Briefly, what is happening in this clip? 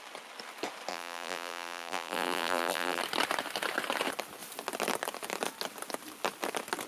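Steady rain falling on a nylon tarp and the forest floor, with many sharp drops landing and dripping off the tarp edge.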